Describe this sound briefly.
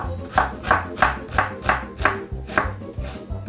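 Kitchen knife chopping half a white onion on a wooden chopping board.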